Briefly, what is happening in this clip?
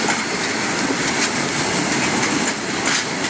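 Passenger carriages of a steam-hauled train rolling past at low speed, their wheels clattering over the rail joints.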